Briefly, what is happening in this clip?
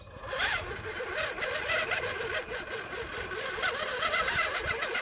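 Radio-controlled rock crawler's brushless electric motor and geared drivetrain whining as the truck crawls over rock.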